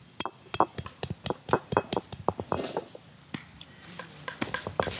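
Stone grinding roller knocking and crushing turmeric root on a stone grinding slab (ammi kal): a run of sharp, irregular stone-on-stone knocks and crunches, several a second.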